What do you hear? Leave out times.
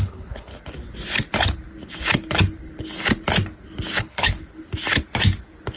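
Pokémon trading cards handled and flipped through one at a time from the back of a held stack to the front: a run of irregular short flicks and slides of card stock.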